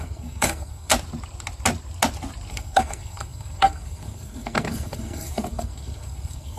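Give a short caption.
Bamboo poles being chopped with a blade.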